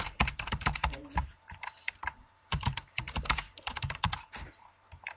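Typing on a computer keyboard in two quick runs of keystrokes, then a few single key clicks, stopping about five seconds in.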